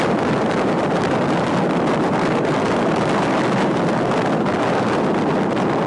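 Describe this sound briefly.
Loud, steady wind noise from air rushing over a microphone mounted on the outside of a moving four-wheel drive, buffeting it constantly.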